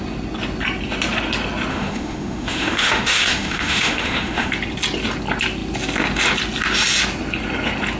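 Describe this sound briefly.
Close-miked chewing and wet smacking of a person eating saucy seafood boil, broken by a few sharp clicks.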